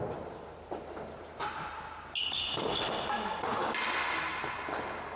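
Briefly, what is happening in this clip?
Real tennis rally.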